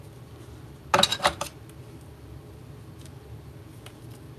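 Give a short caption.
Small handling sounds of craft work with a hot glue gun and a foam-taped ring.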